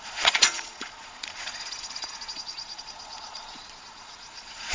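A baseball bat hitting a ball twice, about four and a half seconds apart, each a sharp crack. Between the hits there is a faint, fast-pulsing high trill like a bird's.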